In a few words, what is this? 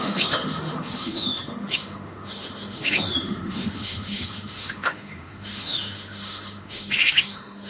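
bird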